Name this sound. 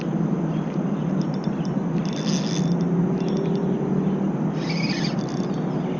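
bird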